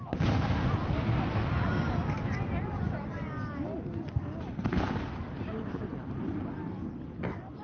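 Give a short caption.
Aerial firework shells bursting.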